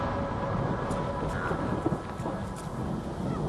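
Low rumble of thunder, rolling on without a break.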